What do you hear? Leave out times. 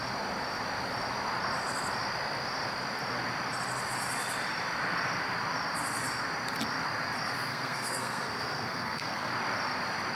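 Crickets chirping in a steady, rapidly pulsing high trill over a constant hiss.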